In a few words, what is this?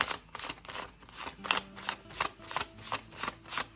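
banknotes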